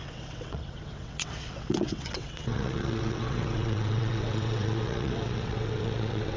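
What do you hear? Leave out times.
A few knocks and rattles on the boat.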